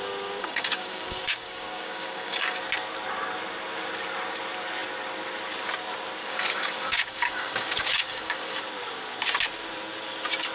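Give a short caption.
Glued wooden blocks being handled and pressed together, with scattered knocks and clicks.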